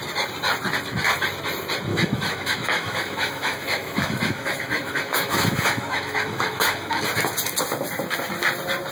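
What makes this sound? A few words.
dog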